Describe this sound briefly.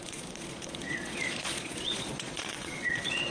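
Small birds giving short chirps over a steady irregular crackle of sharp clicks.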